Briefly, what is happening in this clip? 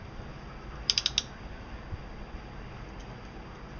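Ratchet clicking of a 3/8-drive torque wrench with a 19 mm socket, tightening a temperature sensor into the cylinder head to its 165 inch-pound spec.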